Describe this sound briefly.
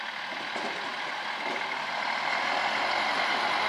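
Diesel-hauled passenger train rolling slowly into a station. Wheels click over rail joints, growing steadily louder.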